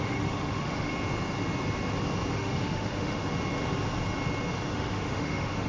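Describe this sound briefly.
Helicopter in flight, its engine and rotor making a constant, steady noise: a low rumble with a high whine on top.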